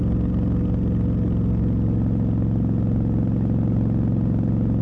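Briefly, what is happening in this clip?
Triumph Scrambler 1200 XC's 1200 cc parallel-twin engine, heard from the saddle. It runs steadily at cruising speed.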